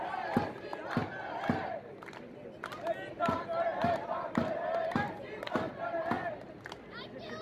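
A group of voices chanting together in unison over a hand-held frame drum beaten about twice a second. The chant breaks off briefly about two and a half seconds in, then carries on and stops shortly before the end.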